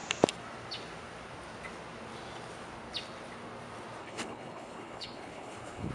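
A small bird chirping in the background: short high chirps about every two seconds over a steady outdoor hiss. Two sharp clicks come about half a second in, and a low thump comes near the end.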